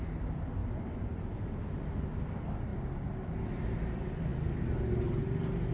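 Street traffic: a steady wash of vehicle noise with a running engine's hum, which grows a little louder and steadier about four and a half seconds in as a vehicle comes close.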